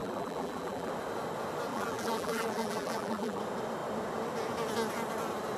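A flying insect buzzing faint and steady close to the microphone. About five seconds in, a sudden rush of wind hits the microphone and becomes the loudest sound.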